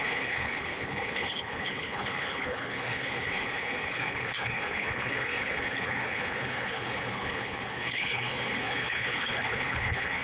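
A utensil stirring soup and noodles in a slow cooker's crock, with a few sharp clicks of the utensil against the crock, the loudest about four seconds in, over a faint steady hiss.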